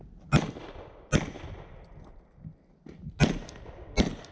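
Four handgun shots fired in two pairs, each pair about three quarters of a second apart, with the pairs about two seconds apart. Each shot is a sharp crack followed by a short echo.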